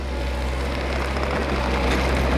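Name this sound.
track loader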